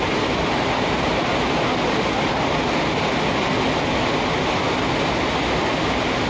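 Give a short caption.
Steady, even rushing of water and wind along a moving cruise ship, unchanging throughout.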